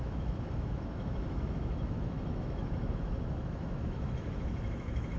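Steady low rumbling city street noise, with traffic and rough low-end noise on the camera microphone and no clear single event.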